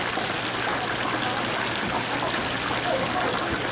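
Pieces of chicken deep-frying in hot oil, giving a steady crackling sizzle, with a low steady hum underneath.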